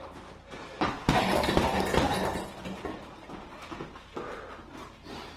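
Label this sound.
heavy bag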